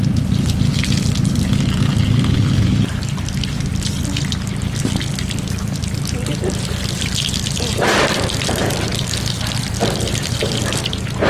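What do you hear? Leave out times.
Water from a garden hose trickling and dripping off a wet miniature horse onto paving stones during its bath, over a low steady hum.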